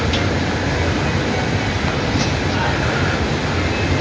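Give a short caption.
Steady city street noise: road traffic running past as an even rumble and hiss with no distinct events.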